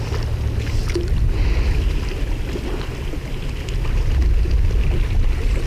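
Shallow saltwater sloshing and swishing around a wading angler's legs, over a steady low rumble of wind on the head-mounted camera's microphone; a brief hiss near the end.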